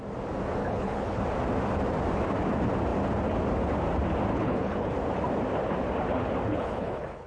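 A steady rushing noise with a deep rumble, swelling in quickly at the start and cutting off suddenly shortly before the end.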